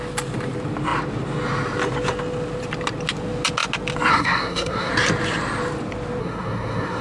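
Ford Panther-platform sedan's 4.6-litre V8 idling cold, heard from inside the cabin, with a steady hum throughout. A few sharp clicks come in a cluster about three and a half seconds in, with short rustles of handling around them.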